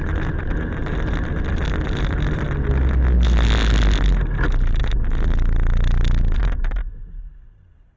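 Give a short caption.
Snowmobile engine running steadily under way, with heavy wind rumble on the microphone.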